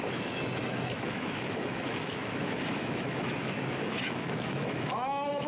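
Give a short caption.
Steady rumble and hiss of a passenger train standing at a station platform, with scattered faint knocks and clatter.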